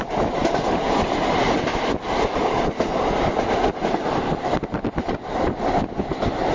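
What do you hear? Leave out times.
Diesel railcar running at speed, heard from inside the car: a steady engine and rolling noise with wheels clicking over the rails.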